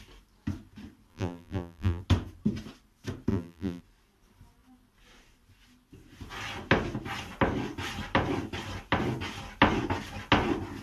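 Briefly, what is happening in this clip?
Long thin wooden rolling pin (oklava) rolling börek dough back and forth on a round wooden board.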